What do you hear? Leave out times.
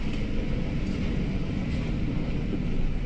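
Heavy vehicle engines running with a steady low rumble as vehicles drive off a ferry's car deck over the steel ramp, with a few sharp clanks.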